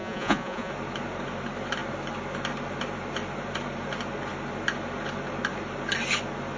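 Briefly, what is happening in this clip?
Scattered light clinks, taps and rustles of objects being handled on a workbench, in short clusters over a steady low hum.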